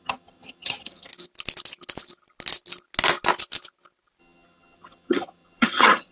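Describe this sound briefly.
A small glass bottle handled and moved about on a counter.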